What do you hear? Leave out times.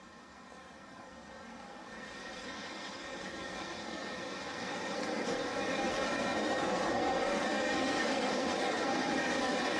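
Electric-hauled passenger train rolling through a station, its wheels running over the rails as the coaches pass.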